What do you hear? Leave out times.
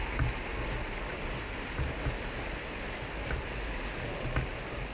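Outdoor background noise picked up by a handheld camera while walking: a low rumble with scattered light clicks.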